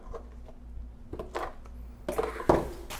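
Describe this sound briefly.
Light taps and clicks as a cardboard kit box is handled.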